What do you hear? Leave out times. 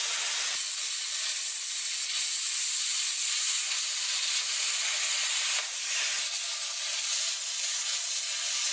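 Plasma cutter hissing steadily as its arc cuts through rusted sheet steel.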